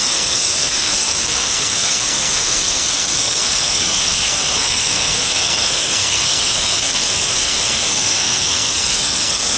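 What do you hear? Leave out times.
Waterjet cutter's high-pressure jet hissing steadily as it cuts through a rusty steel box-section tube.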